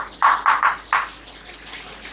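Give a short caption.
Chalk tapping and scratching on a blackboard as words are written by hand: a string of short, irregular taps.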